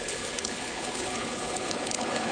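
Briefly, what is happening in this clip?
Small electric blower motor running steadily with a thin whine, blowing air into a forge fire that crackles and pops with many fine rapid clicks.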